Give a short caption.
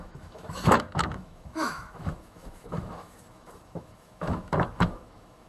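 An old white drop-in kitchen sink being set into the cutout of a wooden countertop: a string of separate knocks and clunks as it is lowered, shifted and pressed into place.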